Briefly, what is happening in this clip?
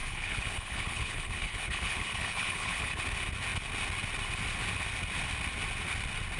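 Steady rush of wind over an outside-mounted camera on a BMW at track speed, with the car's engine and tyre noise underneath and no clear gear changes or revving.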